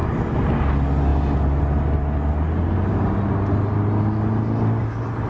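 Volkswagen Golf R estate's turbocharged four-cylinder engine heard from inside the cabin, its low note climbing steadily as the car accelerates, then dropping near the end.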